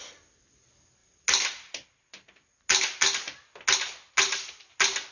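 Six suppressed shots from a Smith & Wesson M&P15-22 semi-automatic .22 LR rifle firing subsonic ammunition through an AAC Prodigy suppressor. One shot comes about a second in, then five more follow in quick succession. Each is a short, sharp report that dies away fast, with no supersonic crack because the rounds are subsonic.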